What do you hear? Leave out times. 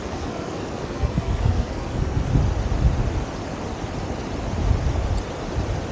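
Wind buffeting the microphone of a body-worn action camera in uneven low gusts, over a steady rushing hiss from a mountain stream and waterfall below.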